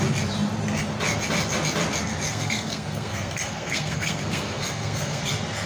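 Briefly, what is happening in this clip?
Kitchen knife scraping and rubbing along the rim of a fluted steel bowl as it trims excess dough off the edge, in short irregular scrapes and light clicks, over a steady low hum.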